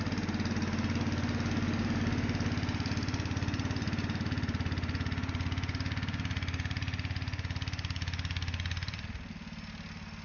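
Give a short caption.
Sears Suburban 12 garden tractor's single-cylinder Tecumseh engine running steadily while plowing snow.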